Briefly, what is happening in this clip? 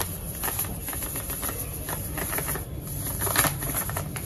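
Semolina (rava) being added to a pan of fried vegetables and stirred: irregular light clicks and scrapes of a spoon against the pan, with a soft patter of dry grains.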